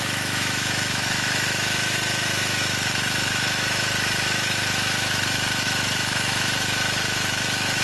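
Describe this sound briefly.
Excell portable generator's Mitsubishi four-stroke engine running at a steady speed, with a steady high whine over it; the alternator is putting out about 200 volts AC.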